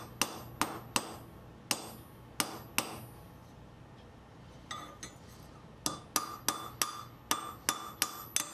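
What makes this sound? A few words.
hammer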